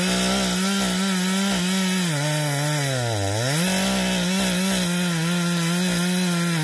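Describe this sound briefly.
Gas chainsaw with a 20-inch bar cutting through a log, the engine pitch repeatedly sagging under load and recovering.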